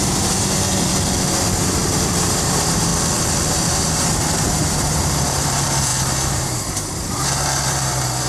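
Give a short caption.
Cruiser motorcycle engine running under way, with wind noise on the microphone.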